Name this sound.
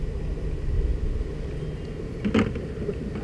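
handling noise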